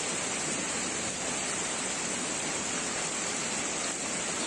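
Steady, unbroken rush of water noise, even and constant throughout.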